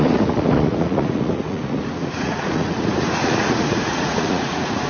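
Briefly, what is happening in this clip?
Sea surf washing and breaking in the shallows, with wind rumbling on the microphone.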